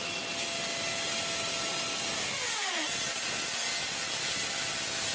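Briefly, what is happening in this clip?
Corded electric drill boring into a wall.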